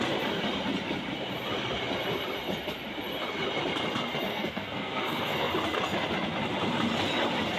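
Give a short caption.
Diesel-electric locomotive pulling a passenger train up a grade under heavy load, its engine running hard and smoking.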